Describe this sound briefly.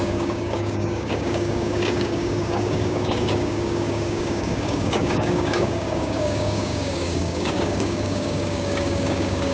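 Radio-controlled hydraulic excavator working: a steady motor-and-pump whine over a low hum, its pitch wavering slightly as the arm and bucket move. Scattered short clicks from the machine and the earth it handles.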